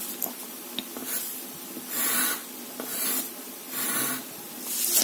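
Pencil drawing lines on paper along the edge of a set square: a few short, faint scratching strokes, starting about one and a half seconds in.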